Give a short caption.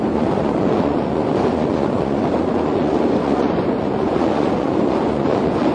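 Steady rushing wind noise on the microphone, dense and unbroken.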